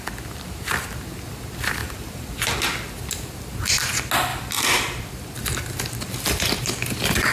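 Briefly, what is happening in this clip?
Scissors snipping into the rubber skin of a squishy toy.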